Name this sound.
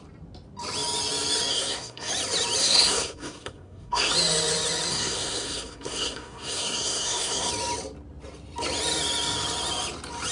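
RC car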